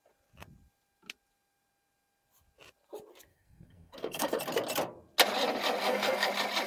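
A 1976 Holden HX ute's straight-six being turned over by its starter motor: a few light clicks, then about four seconds in the cranking starts with a rapid, even beat, breaks off for a moment and resumes louder, without the engine catching.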